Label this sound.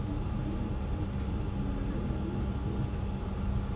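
fuel pump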